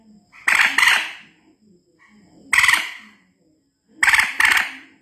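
Common moorhen calling: three short, loud calls about one and a half to two seconds apart, the first and last each a quick double note.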